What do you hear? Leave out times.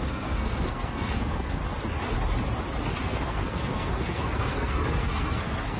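Wind buffeting the microphone, together with the rumble of a vehicle driving along an unpaved dirt road. The noise is steady and heaviest in the low end.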